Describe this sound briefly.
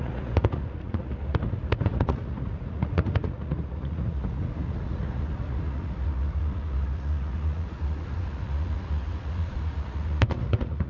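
Fireworks display.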